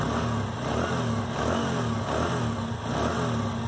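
TVS Apache RTR 160's single-cylinder four-stroke engine running just after being started, its pitch wavering slightly. The engine is freshly rebuilt after crankshaft work, and the owner hears no abnormal noise in it.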